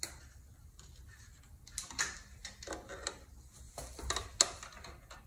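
Handling noise from work on a Minn Kota Ultrex trolling motor mount: scattered light clicks and knocks of hard plastic and metal parts, the sharpest a little before the end.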